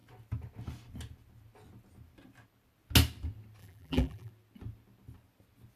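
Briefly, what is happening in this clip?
Oliver No.11 typewriter mechanism worked by hand: irregular metallic clicks and clacks from its platen and carriage parts.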